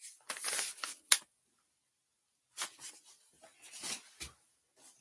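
Paper sewing-pattern envelopes rustling as they are handled and shuffled, in two spells. The first ends in a sharp click, and the second ends in a dull knock.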